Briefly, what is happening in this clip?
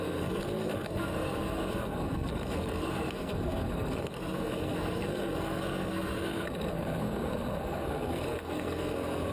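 Off-road buggy engine running hard on a dirt trail, its pitch climbing and dropping again and again as the throttle is opened and eased off.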